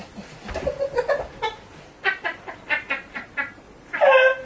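Women laughing in short, breathy, repeated bursts, ending in a louder high-pitched squeal near the end.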